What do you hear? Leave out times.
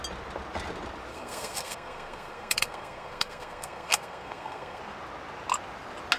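A few short, sharp clicks and knocks of small objects being handled, over a steady hiss.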